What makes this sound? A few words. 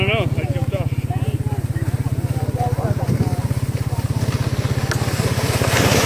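sled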